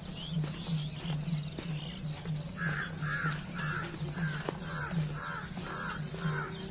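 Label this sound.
crow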